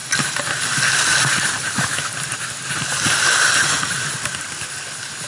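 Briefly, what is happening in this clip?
An Abu Garcia Ambassadeur 6500 C3 baitcasting reel is being cranked, winding line in with a faint steady whir.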